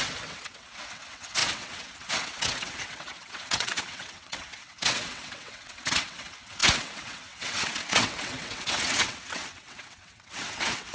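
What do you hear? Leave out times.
Machete hacking through bamboo and dry brush.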